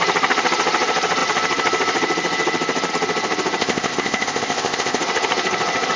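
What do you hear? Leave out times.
Kamov Ka-32A11BC coaxial-rotor helicopter hovering: fast rotor chop under a steady high turbine whine from its twin turboshaft engines.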